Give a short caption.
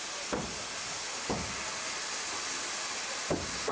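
Steady loud hiss of steam from a standing steam locomotive, an S15 class 4-6-0 (No. 506), with about five short dull knocks spread through it.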